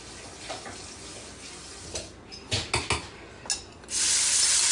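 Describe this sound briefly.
Hot chicken grease in a frying pan sizzling faintly, with a few clinks of utensils.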